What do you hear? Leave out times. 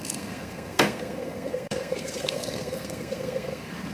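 Halved calamansi limes squeezed with a fork, the juice dripping into a bowl of chopped onion and chilli, with faint wet squishing and small ticks.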